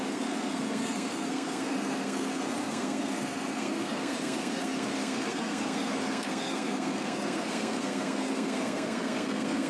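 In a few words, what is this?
excavator engine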